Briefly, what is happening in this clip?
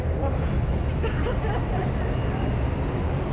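Steady rushing rumble of a river rapids ride raft moving along its water channel: water noise and wind on the camera microphone, with faint voices of riders mixed in.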